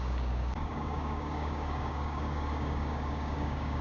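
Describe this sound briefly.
Land Rover ambulance's diesel engine running steadily, heard from inside the cab while driving.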